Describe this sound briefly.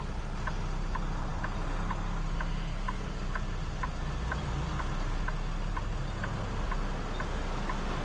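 Heavy truck's diesel engine running, heard from inside the cab as a steady low rumble, with a regular light ticking over it.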